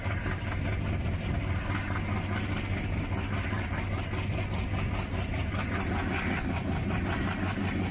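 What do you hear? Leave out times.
Diesel locomotive engine working hard under load at the head of a passenger train, heard from a window of a moving coach, steady and loud with a constant low hum.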